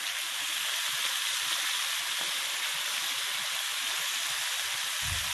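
Flanken-cut beef short ribs sizzling steadily as they sear in a hot frying pan while being turned with tongs. There is a brief low bump near the end.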